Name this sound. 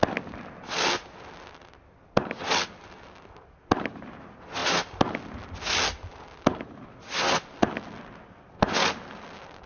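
fireworks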